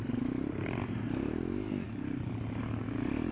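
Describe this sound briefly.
MRF 140 RC pit bike's single-cylinder four-stroke engine running under way over rough ground.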